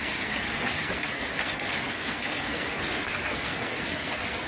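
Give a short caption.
Heavy rain and hail falling on garden beds and paving: a dense, steady hiss with many small sharp ticks of hailstones striking.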